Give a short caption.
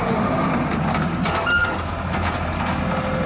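Heavy farm machinery running steadily: a low engine hum with wavering whines and light rattles.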